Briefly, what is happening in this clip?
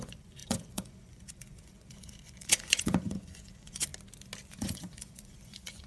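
Utility-knife blade shaving and cutting thin slices off a bar of soap: irregular crisp crackling and scraping strokes with sharp clicks.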